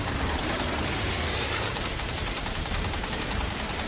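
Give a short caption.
Rapid machine-gun fire from an aerial battle between B-17 bombers and fighter planes, over the heavy steady drone of bomber engines.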